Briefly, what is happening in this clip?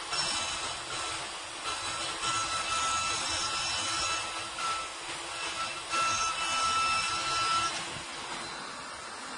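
High-speed electric router spindle on a robot arm, milling a block with a dense cutting noise over a steady motor whine.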